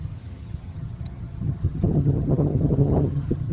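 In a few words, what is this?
wind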